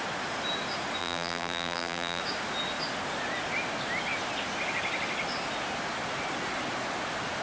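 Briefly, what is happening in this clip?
Water rushing steadily through a dam's open sluice gates and churning down the spillway.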